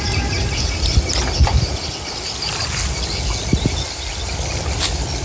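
Insects chirping steadily over a low rumble, with a few short knocks and rustles, the loudest about a second in.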